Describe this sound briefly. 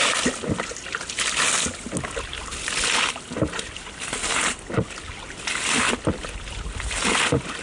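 Water being bailed out of a shallow muddy pool with a plastic basin.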